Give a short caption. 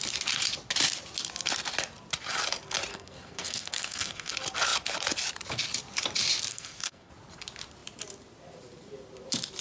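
Diamond painting drills being poured from small plastic bags into a small glass jar: the crinkle of the bags and the rattle of the tiny resin drills, coming in repeated bursts.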